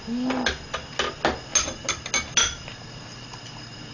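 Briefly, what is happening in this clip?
Chopsticks and a ladle clinking and knocking against the pot of pork soup and the dishes.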